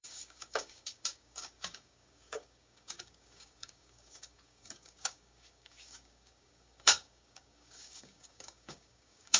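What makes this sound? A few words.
power drill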